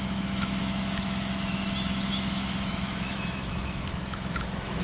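Steady, unchanging engine drone of heavy demolition machinery, the excavator working at the site. A few faint high chirps come through around the middle.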